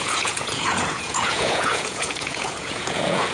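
A dog making a few short vocal sounds, with scattered splashing and the patter of paws in shallow water and wet mud at the water's edge.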